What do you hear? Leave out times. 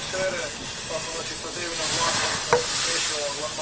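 Flour-and-oil roux sizzling in a frying pan while it is stirred with a wooden spoon.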